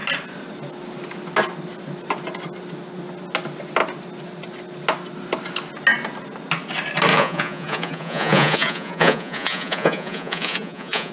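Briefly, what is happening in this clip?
Clinking and clattering of metal and plastic parts being handled as a television is dismantled for scrap: scattered sharp clicks and knocks.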